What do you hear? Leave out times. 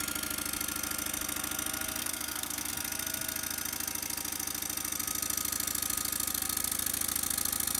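PM Research No. 3 model steam engine running steadily, its flywheel belt-driving a small dynamo that lights a lamp bulb. A steady hiss with a faint wavering whine.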